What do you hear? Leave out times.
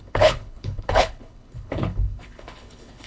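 Trading-card hobby box and its packs being handled and opened on a tabletop: a run of about six short rustles and knocks of cardboard and wrapper.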